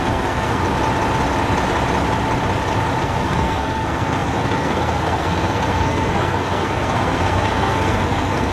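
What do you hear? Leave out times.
Semi truck's diesel engine idling, a steady noise with a steady high tone over it.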